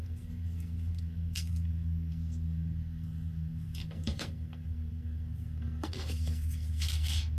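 Scissors and paper being handled on a cutting mat: a few light clicks and snips, then a soft rustle of paper near the end, over a steady low hum.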